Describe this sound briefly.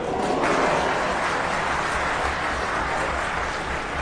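Snooker arena audience applauding a successful escape from a snooker.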